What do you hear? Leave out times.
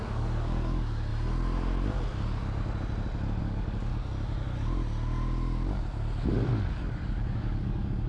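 Motorcycle engine running at low revs with a rough rumble.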